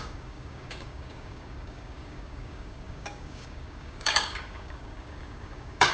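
Aluminium frying pan clinking and tapping against the wire pot supports of a mini folding gas stove as a hand sets it in place and adjusts it: a clink at the start, a few light ticks, a short cluster about three and a half seconds in, then a quick run of clinks near the end.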